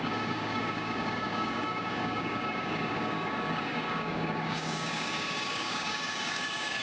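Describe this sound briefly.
CNC router spindle running while its bit carves a block of white foam, a steady whine and rushing noise whose pitches shift now and then as the head moves.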